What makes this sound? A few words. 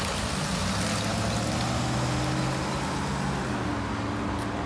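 freight train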